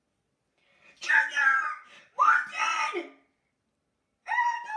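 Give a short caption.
High-pitched voices yelling and screaming in bursts.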